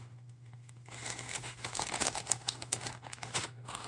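Small clear plastic zip-top jewelry bags crinkling and rustling as they are handled, with many small sharp clicks, starting about a second in.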